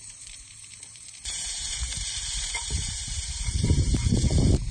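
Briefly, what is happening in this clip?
Onions and meat sizzling on a flat rock heated over a fire, a steady hiss over irregular low rumbles and a few knocks.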